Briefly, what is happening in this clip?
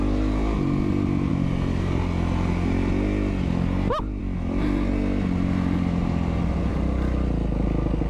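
Yamaha WR450F single-cylinder four-stroke dirt bike engine heard on board while riding, its pitch rising and falling again and again as the throttle is opened and closed through the gears, over steady wind rush.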